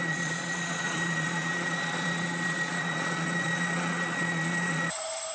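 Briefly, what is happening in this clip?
Benchtop spindle sander running steadily with a high whine while a wooden plaque is sanded against its spinning drum.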